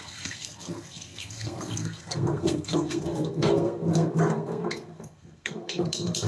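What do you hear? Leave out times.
Tap water running into a plastic mesh strainer of poha (flattened rice) over a stainless steel sink, splashing as the flakes are rinsed by hand.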